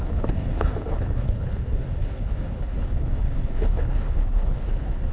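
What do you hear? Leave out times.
Car cabin noise: a steady low rumble of the car in slow traffic.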